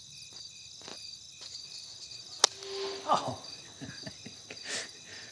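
Crickets chirping steadily in a regular rhythm, broken about two and a half seconds in by the single sharp crack of an air rifle shot at a rat. A short, muffled rustling noise follows the shot.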